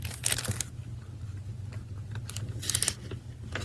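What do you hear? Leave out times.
Pages of a hardcover picture book being turned and handled, with the crinkle of its plastic-covered library jacket.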